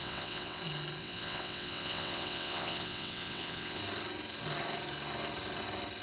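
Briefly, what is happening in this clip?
Wood lathe spinning while a hand-held turning tool cuts the wood: a steady machine tone with the hiss of cutting.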